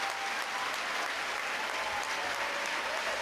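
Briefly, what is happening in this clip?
Audience applauding steadily, a dense clapping that holds at the same level throughout.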